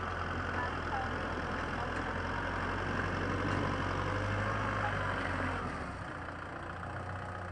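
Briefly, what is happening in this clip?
Kubota M6040 SU tractor's four-cylinder diesel engine running as its front blade pushes soil.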